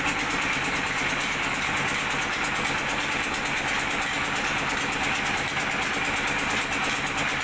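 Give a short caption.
Single-cylinder stationary diesel engine running steadily, driving a stone flour mill by a long flat belt, with the mill grinding.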